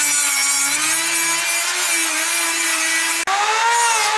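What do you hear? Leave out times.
Handheld rotary tool running with a steady whine that wavers in pitch as its small wheel is pressed onto the wooden handle of a dagger.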